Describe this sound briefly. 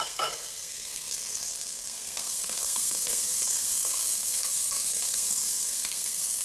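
Chopped onions sizzling in hot rendered bacon fat in a stainless steel pot as they are stirred, with light clicks of the utensil against the pot.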